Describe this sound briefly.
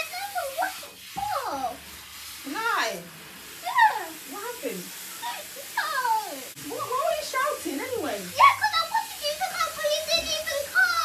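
A young girl's high-pitched, distressed cries and exclamations, without clear words, over the faint hiss of a running shower.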